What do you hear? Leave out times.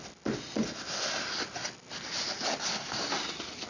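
Small cardboard shipping box handled on a wooden table.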